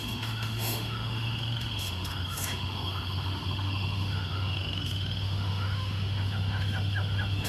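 Outdoor background of many small animal chirps and calls over a steady high buzz, with two short rising trills and a low steady hum. A few faint clicks are scattered through it.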